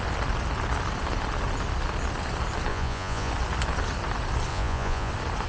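Steady rain falling, an even constant wash with a low rumble underneath and scattered faint drop ticks.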